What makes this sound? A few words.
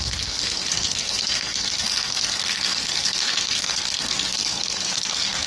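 flood water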